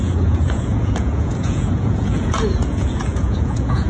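Outdoor background noise with a steady low rumble like distant traffic, a few faint ticks, and one short high voice-like sound about two and a half seconds in.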